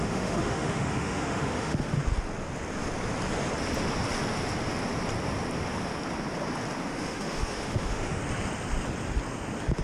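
River water rushing steadily over and around an inflatable kayak, with wind buffeting the microphone. A few dull low thumps come through about one and a half seconds in and again near the end.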